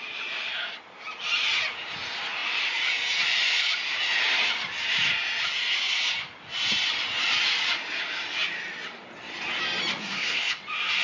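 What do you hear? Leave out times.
A flock of sulphur-crested cockatoos calling with harsh screeches.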